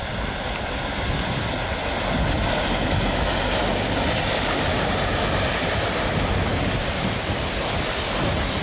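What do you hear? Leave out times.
An Audi car driving through deep floodwater: its engine running under load and water surging and splashing off its bow wave.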